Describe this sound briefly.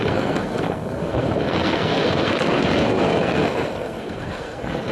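Wind buffeting the microphone of a camera moving fast downhill, with a rolling rumble that swells and fades and a few sharp clicks.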